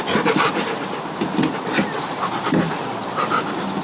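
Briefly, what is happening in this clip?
Alaskan malamute and Northern Inuit puppy play-fighting: faint panting and scuffling.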